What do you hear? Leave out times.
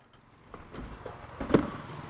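Knocks and clunks of a finned three-phase motor stator housing being shifted and turned over by hand on a wooden box, in several short clusters.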